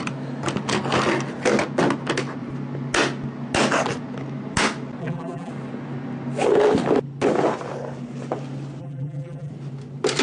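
Handling of a small clear plastic waterproof box: three sharp snapping clicks about three to five seconds in as its latches close, among shorter taps, then rustling of a canvas drawstring bag as the box goes in. A steady low hum runs underneath.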